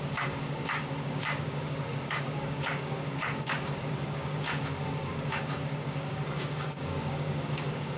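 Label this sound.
kitchen utensils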